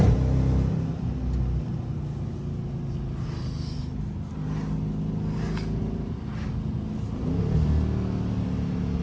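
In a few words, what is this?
car engine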